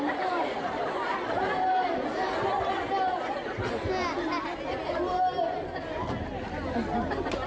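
Many voices talking over one another at once, a steady chatter with no single clear speaker.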